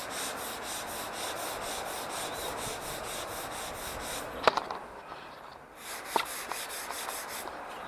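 Dried plaster filler being hand-sanded overhead with a sanding pad: quick, even back-and-forth rubbing strokes. A little past halfway they pause briefly, broken by a couple of sharp knocks, then the sanding picks up again.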